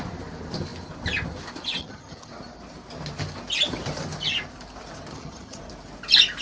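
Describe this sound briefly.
Budgerigars chirping and chattering in short, high-pitched bursts, with wings fluttering.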